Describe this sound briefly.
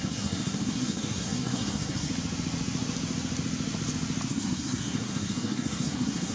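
Steady, unchanging engine hum, like an idling motor.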